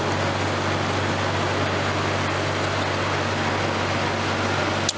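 Steady machine noise: a constant low hum under an even hiss, unchanging throughout, with a brief click near the end.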